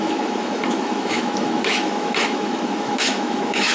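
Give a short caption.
Steel spoon scraping and clinking against a ceramic plate as food is scooped up, a dozen or so short scrapes, over a steady background hum.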